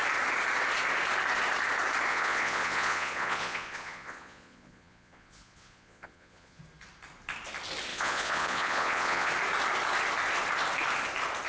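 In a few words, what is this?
audience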